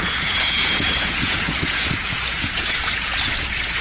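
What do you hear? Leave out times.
Small waves lapping and gurgling at the water's edge, a soft steady wash.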